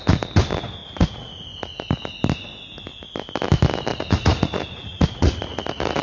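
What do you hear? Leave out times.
Fireworks going off: an irregular run of sharp bangs, several close together.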